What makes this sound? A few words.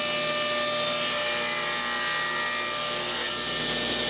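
table saw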